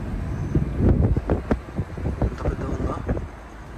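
Road and engine noise of a moving car, with wind buffeting the microphone in uneven low gusts, heaviest in the middle.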